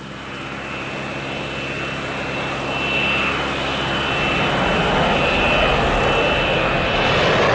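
Jet airliner engines running, with a steady high whine over a rushing noise that grows steadily louder.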